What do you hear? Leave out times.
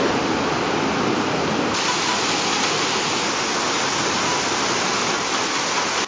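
Rushing white water from mountain rapids and a waterfall.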